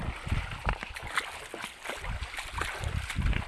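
River water running and splashing, with irregular low thumps and scattered clicks.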